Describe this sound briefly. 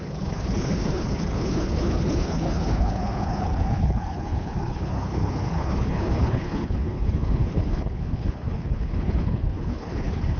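Racing kart engine heard from onboard, its pitch climbing along the straights and dropping off into the corners, under a steady rushing noise.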